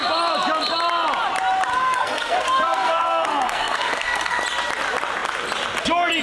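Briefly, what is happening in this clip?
Basketball game on a hardwood gym court: sneakers squeaking in many short chirps and the ball bouncing, with players' voices mixed in.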